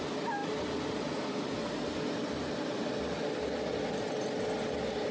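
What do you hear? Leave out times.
Steady machine hum at one constant pitch over a rushing noise, with an uneven low rumble underneath.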